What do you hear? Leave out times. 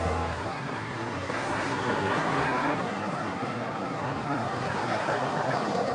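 City intersection traffic.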